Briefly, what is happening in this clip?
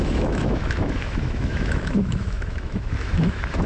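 A mountain bike riding down a dirt trail: wind rushing over the camera microphone, tyres rolling and the bike rattling, with scattered knocks.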